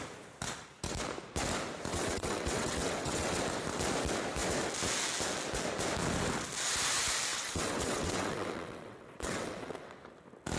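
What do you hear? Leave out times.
A 228-shot consumer fireworks cake (Katan Event box) firing.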